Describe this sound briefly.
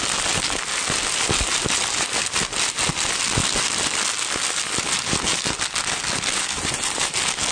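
Clear plastic packaging crinkled and squeezed fast and hard right against the microphone, making dense, crackling rustle throughout.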